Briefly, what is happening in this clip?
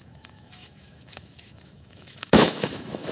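A single firecracker going off on a concrete road.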